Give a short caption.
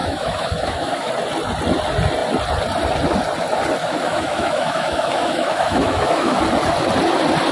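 Pumped irrigation water gushing from a steel outlet pipe into a concrete tank.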